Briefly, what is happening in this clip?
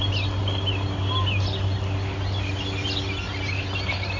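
Morning birdsong: many small birds chirping and trilling in short, high calls.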